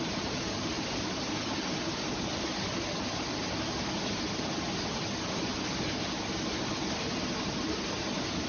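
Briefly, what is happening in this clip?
Steady loud rush of air and machinery from a running wood sawdust dryer: fan and airflow through the steel ducting and cyclone, with a steady hum underneath.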